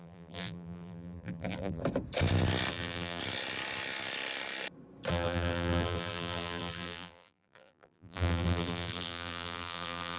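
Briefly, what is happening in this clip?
Cordless impact wrench running in several long bursts, hammering at the bolts that hold a truck's plastic step panel. Each burst starts and stops abruptly.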